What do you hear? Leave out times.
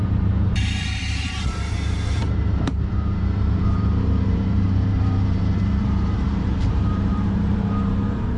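Dump truck's diesel engine idling steadily.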